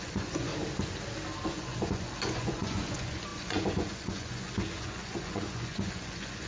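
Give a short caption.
Jalebis deep-frying in hot oil: a steady sizzle with frequent small crackles and pops. A metal slotted spoon turns them in the pan, giving a few sharper clicks.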